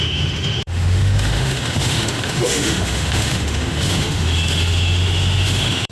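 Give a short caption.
A city bus's engine and road noise, heard from inside the moving bus as a steady low rumble. Vehicle horns honk several times.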